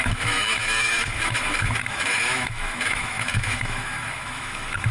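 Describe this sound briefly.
Motocross dirt bike engine revving up and down as it is ridden hard around the track, the pitch rising and falling over and over, with wind rushing over the helmet-mounted microphone.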